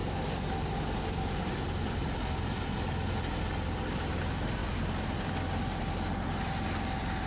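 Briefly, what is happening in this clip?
A tractor-driven wheat thresher running steadily under a Fiat 480 tractor: a constant mechanical drone with a steady high whine over it.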